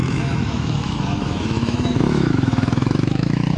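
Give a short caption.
Motocross dirt bikes racing, their engines revving up and falling back again and again as they pass, with voices over the top.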